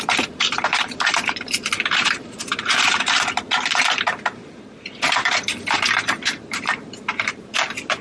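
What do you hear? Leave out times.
Rummaging through a basket of makeup: small plastic cases and tools clicking and clattering against each other in quick, irregular runs.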